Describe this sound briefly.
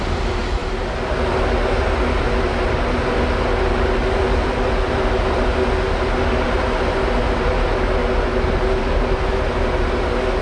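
Steady drone of a large ferry under way, the ship's engines humming over a rumble of wind and water. The hum shifts slightly a few times.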